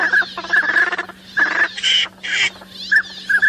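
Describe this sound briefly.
A flock of northern pintails calling continuously: short whistled notes repeated in quick runs, mixed with harsher raspy calls. A steady low hum runs underneath.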